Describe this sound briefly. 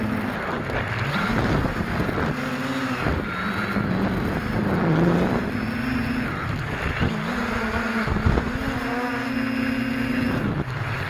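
SK450KK2 quadcopter's four electric motors and propellers buzzing, heard up close from the onboard camera in flight.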